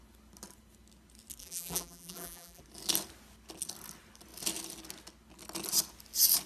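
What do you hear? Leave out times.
Small plastic toy figures and toy cars knocking and scraping against each other and a tabletop as they are moved about by hand: scattered light clicks and a few short rustling scrapes.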